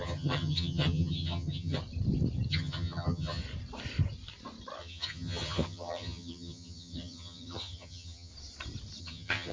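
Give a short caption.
A person chewing and smacking while eating by hand, close to the microphone, with many small wet clicks.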